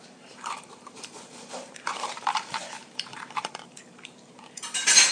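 Jelly beans being chewed close to the microphone, with small wet mouth clicks scattered throughout. A louder burst of hiss-like noise comes near the end.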